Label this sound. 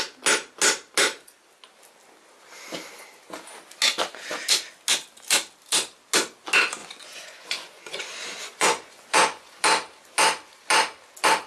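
hammer on anvil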